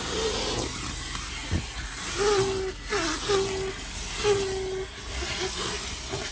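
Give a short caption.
Car wash vacuum hose sucking dust from a car's carpet and seats.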